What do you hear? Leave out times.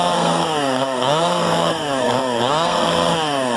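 Zenoah G300 top-handle chainsaw's small two-stroke engine blipped to full revs again and again in quick succession.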